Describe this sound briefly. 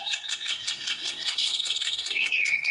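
Caged black-and-white starling singing: a rapid string of clicking notes.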